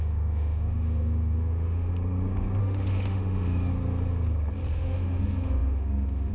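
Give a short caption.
Jet ski engine running under way, its pitch rising and falling with the throttle as it crosses choppy water.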